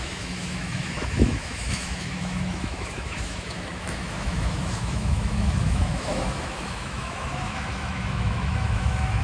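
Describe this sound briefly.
Low rumble of road traffic passing on the nearby main road.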